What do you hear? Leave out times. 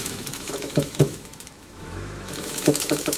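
Thorny hedge branches cracking, snapping and rustling as the shrub is dragged out by its base: an irregular string of sharp cracks and crackles.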